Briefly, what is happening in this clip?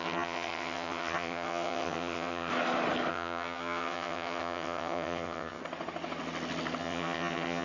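Helicopter sound running steadily: a rapid rotor chop over a motor whine.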